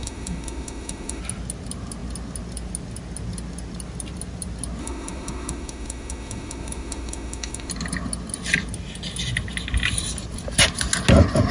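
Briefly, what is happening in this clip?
Antique Elgin pocket watch running, with a faint, fast, even tick.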